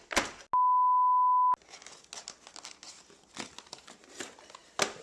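A steady, single-pitched beep about a second long, edited in over the sound track like a censor bleep, starting just under a second in. After it, cardboard and plastic packaging rustle and crinkle, with a few sharp knocks, as a shipping box is handled and the drive enclosure is worked out of it.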